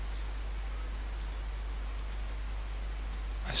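A few faint, separate clicks from working the computer, over a steady low hum.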